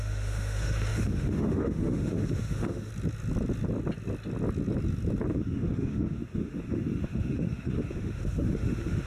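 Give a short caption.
Case IH 1056 XL tractor's six-cylinder diesel engine running steadily under load while pulling a four-furrow plough.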